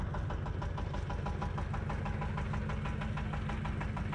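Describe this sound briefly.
Fishing boat's engine running steadily with a rapid, even knocking beat.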